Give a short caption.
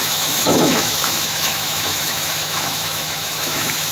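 Ground spice paste sizzling in hot oil in a wok while a silicone spatula stirs it.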